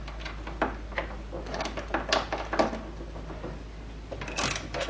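Wrench working the top triple clamp pinch bolts of a Honda CBR600RR as they are loosened: scattered light clicks and clinks, with a quick run of them near the end.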